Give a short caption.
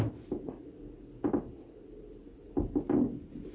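Threading die cutting 1/2-28 threads on a steel rifle barrel, its die stock turned by hand in short strokes.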